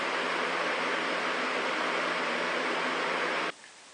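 Steady hiss that cuts off suddenly near the end.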